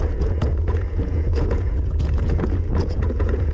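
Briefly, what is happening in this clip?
Wind blasting a mountain bike's fork-mounted action camera microphone during a fast trail descent, a deep steady rumble, with the bike's tyres and suspension rattling and knocking over the dirt.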